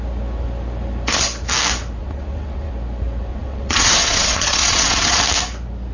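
Hobart Handler 125 MIG welder arc crackling while plug-welding sheet metal to flat bar with 75/25 argon-CO2 gas: two brief bursts about a second in, then a steady run of nearly two seconds from about three and a half seconds in.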